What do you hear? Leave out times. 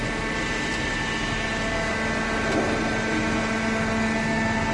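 Vertical paper baler's hydraulic power unit running steadily.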